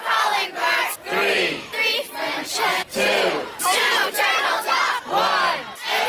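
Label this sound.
crowd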